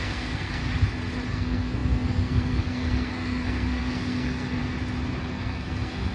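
Wind buffeting the microphone, with a steady, faint engine hum from some distant vehicle or machine that fades away about six seconds in. Two short knocks sound near the start.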